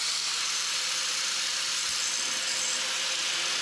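Electric angle grinder running steadily at full speed, its abrasive disc grinding a high-speed steel lathe tool bit: a constant high-pitched whine over a hiss.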